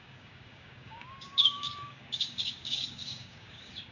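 Wild birds chirping: a quick series of short, high chirps starting about one and a half seconds in, after one drawn-out whistled note that rises and then holds.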